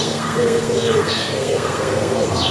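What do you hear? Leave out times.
Countryside birdsong over a soft steady background hiss.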